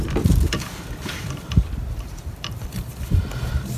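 Irregular light taps and rustles of white electrical cable being pulled through a hole in a wooden cabinet wall, the cable rubbing and knocking against the wood.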